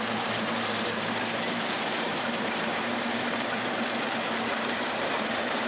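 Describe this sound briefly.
Baldwin diesel switcher locomotive running under load as it moves a freight train, with railcar wheels clattering on the rails.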